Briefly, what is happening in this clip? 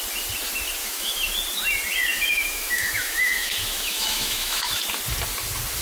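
Woodland ambience: small birds chirping and warbling on and off over a faint, steady background hiss.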